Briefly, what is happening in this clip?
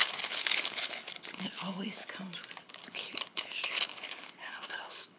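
Tissue paper and a cardboard gift box being handled and opened, the paper rustling and crinkling.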